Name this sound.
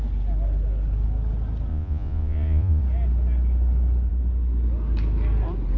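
boat engine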